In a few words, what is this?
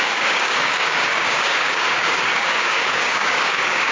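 applause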